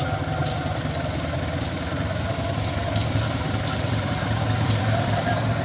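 Diesel locomotive engine running steadily as the passenger train approaches, its low hum growing a little louder near the end.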